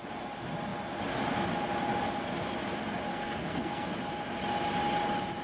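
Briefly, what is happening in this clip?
Four British Rail Class 50 diesel-electric locomotives, each with an English Electric 16-cylinder engine, running in multiple and passing slowly.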